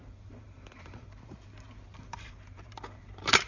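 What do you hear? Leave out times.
Clear plastic cassette case being handled and snapped open, and the TDK cassette taken from it. A few sharp plastic clicks and clacks.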